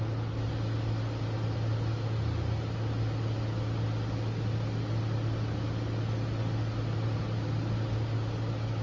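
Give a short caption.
A steady low machine hum that does not change throughout.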